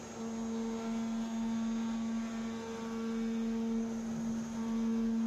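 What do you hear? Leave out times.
CNC router spindle running steadily as it cuts grooves into a wood panel, with the dust extraction running. It is a constant machine whine with a hissing noise over it, and one of the whine's notes drops out briefly a few times.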